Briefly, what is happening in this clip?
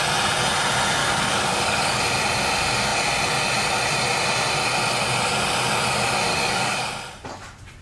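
Metal lathe turning cast-iron piston-ring stock.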